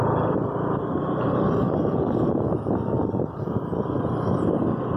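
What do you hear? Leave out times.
A two-wheeler's engine running steadily at riding speed, mixed with the rush of wind and road noise as it moves along.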